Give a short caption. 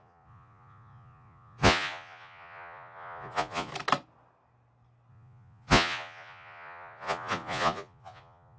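Bolt-action .22 LR rifle firing CCI Stinger hypervelocity rounds.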